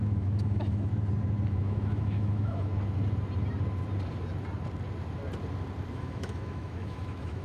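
A steady low engine hum that fades off about three and a half seconds in, over outdoor background noise with faint distant voices.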